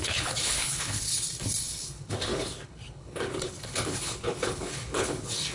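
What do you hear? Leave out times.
Scissors cutting through pattern paper, in runs of snips with a few short pauses, the paper rustling as it is held and moved.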